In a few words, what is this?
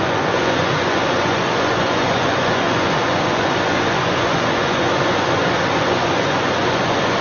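vacuum cleaner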